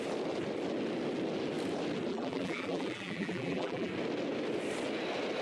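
Steady wind rushing over the microphone on an open sailboat at sea, an even noise with a brief lull about two and a half seconds in.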